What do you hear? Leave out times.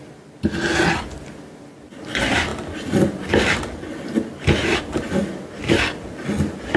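Chef's knife cutting a fruit tomato on a wooden cutting board: each stroke is a short rasp through the skin and flesh ending in a knock of the blade on the board.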